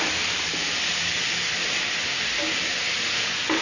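Chopped garlic and onion frying in oil in an aluminium pot around a browned beef shank, a steady sizzle, while a wooden spoon stirs them.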